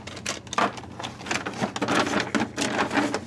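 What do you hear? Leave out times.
Product packages being handled and rummaged through.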